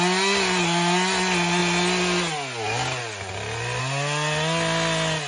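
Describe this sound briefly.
Husqvarna gas chainsaw carving wood, its engine revving up and dropping back again and again as the chain cuts in and backs off.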